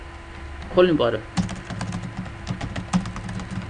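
Computer keyboard keys clicking in a quick run of typing, starting about one and a half seconds in and running to near the end.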